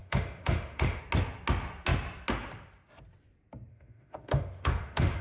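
A mortise chisel struck in steady blows, about three a second, chopping out the waste of a through mortise in timber. A run of about eight blows, a pause of about two seconds, then another run of about seven.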